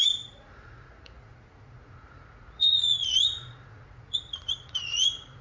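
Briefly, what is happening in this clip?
Rose-ringed (Indian ringneck) parakeet whistling: several short phrases of clear, high notes, some ending in a rising or swooping note, with pauses between.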